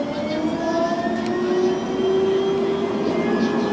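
Electric tram running along its track, heard from inside: the traction motors whine with several tones rising slowly in pitch as it gathers speed, over a steady rumble of wheels on rail.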